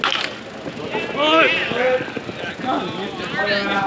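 A baseball bat hitting a pitched ball with one sharp crack, followed by spectators shouting as the ball is put in play.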